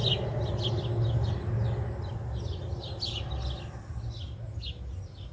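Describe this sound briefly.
Small birds chirping: many short, high chirps, each sliding downward, repeated irregularly, over a low steady hum.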